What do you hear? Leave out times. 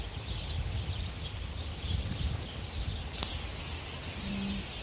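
Outdoor ambience of small birds chirping in the background, many brief faint chirps throughout, over a steady low rumble.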